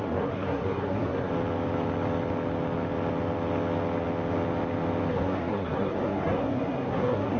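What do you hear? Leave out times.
Paratrike engine and propeller running steadily in cruise flight, an unbroken, loud drone.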